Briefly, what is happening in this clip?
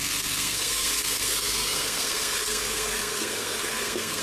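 Washed rice and moong dal sizzling as they are tipped into hot ghee in a pressure cooker: a steady hiss that eases slowly, with a few sharp clinks of the steel bowl against the cooker.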